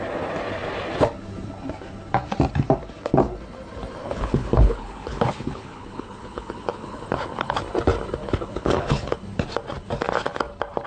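Cardboard smartphone retail box being opened and handled: a brief sliding scrape as the lid comes off, then scattered clicks and taps and a soft thump about four seconds in as the packaging inside is handled.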